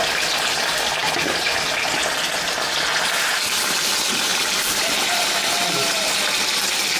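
Katla fish pieces frying in hot oil in an iron kadai: a steady sizzle with sharp crackles and pops throughout, cutting off suddenly near the end.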